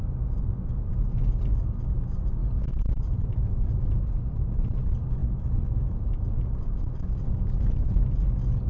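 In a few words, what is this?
car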